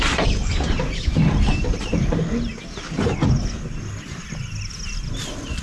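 Hens clucking with small birds chirping, and a couple of soft knocks.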